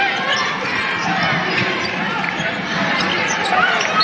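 A basketball dribbled on a hardwood court, with short sneaker squeaks over the hum of the arena.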